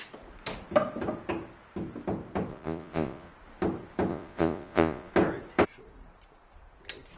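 Hand hammer striking into wooden wall framing in a steady run of blows, about three a second, which stops about five and a half seconds in; one more blow comes near the end.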